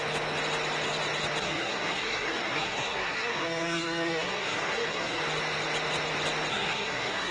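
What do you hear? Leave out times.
Electric motor and propeller of a Multiplex EasyStar model plane running steadily, heard from the onboard camera over loud rushing air.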